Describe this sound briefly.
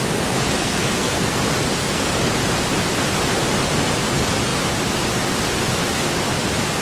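Waterfall rushing.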